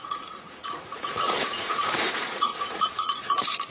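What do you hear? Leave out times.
A hunting dog's bell ringing unevenly and continuously as the dog works through dense bramble cover; the ringing shows the dog is still moving.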